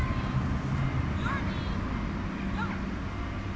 Bells of the Grote Kerk in the distance, on soundwalk
Zoetermeer, The Netherlands, 13 October, 17:30